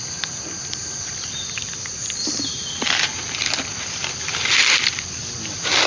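Forest ambience: a steady high insect drone, with a few short rustling scuffs, the loudest about four and a half seconds in.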